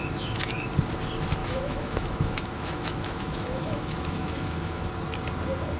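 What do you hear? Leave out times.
Small brass-and-steel nightlatch bolt parts clicking and clinking as they are handled, rubbed with a cloth rag and set down on the workbench.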